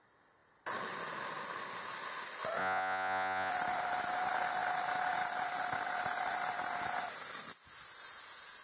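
Small amateur liquid rocket engine burning a 70/30 alcohol-water fuel with gaseous oxygen, about 19 N of thrust, on a static test: a loud hiss starts about a second in, and from near three seconds a steady high tone rides on the hiss until about seven seconds. The hiss carries on briefly after the tone stops, then dies away as the engine shuts down.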